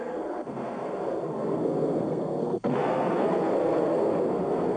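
Explosion, heard as a continuous heavy roar. It drops out briefly about two and a half seconds in, then carries on.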